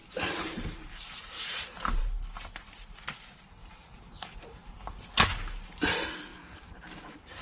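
Gloved hands forcing a greasy rubber CV boot onto a driveshaft: irregular rubbing and swishing of rubber and glove, with scattered knocks and a sharp click about five seconds in.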